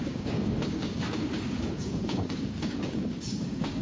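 Freight train of covered goods wagons rolling past close by: a steady low rumble with wheels clicking irregularly over the rail joints, and a brief high wheel squeal about three and a half seconds in.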